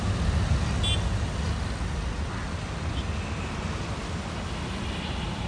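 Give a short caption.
Steady low rumble of road traffic mixed with the distant roar of a Boeing 747's four jet engines on its takeoff roll, slowly fading as the jet moves away.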